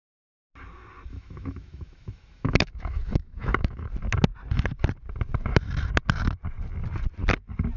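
Starting about half a second in, heavy rumbling handling noise with a rapid string of knocks and clunks as an animal mouths and carries a small camera in its jaws. The sound stops abruptly just before the end.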